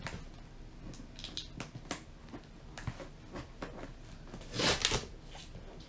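Scissors slitting the packing tape on a cardboard box: a run of short scratching clicks and scrapes, then a louder tearing rasp about four and a half seconds in as the box is pulled open.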